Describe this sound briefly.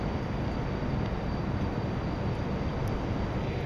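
Steady wind rushing over the microphone, a heavy, even low rumble.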